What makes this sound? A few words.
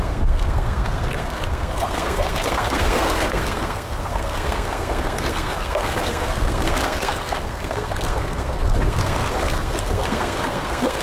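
aquarium water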